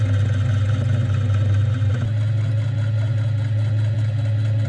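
Milling machine running a carbide face mill across a steel plate: a steady motor and spindle hum with the rough noise of the cut.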